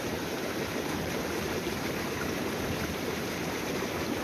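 Shallow stream rushing and splashing over rocks in a small rapid, a steady wash of water noise.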